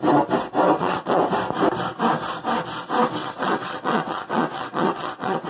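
Handsaw crosscutting a pine 1x4 board to length, in rhythmic back-and-forth rasping strokes, about two to three a second.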